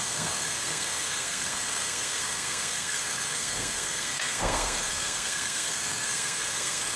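Steady hiss as a plastic power steering reservoir is wiped clean with a rag over a parts washer, with one sharp click and a soft knock about halfway through.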